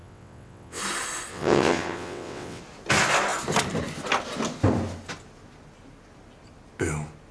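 Several bangs and scuffling knocks, with the sharpest knock about four and a half seconds in and another bang near the end.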